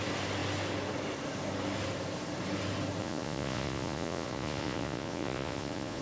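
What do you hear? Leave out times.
Rust removal machine running with a steady motor hum while its wire brush wheels scrub a steel pipe pushed through by hand, with scattered metallic clanks and knocks from the pipe being handled.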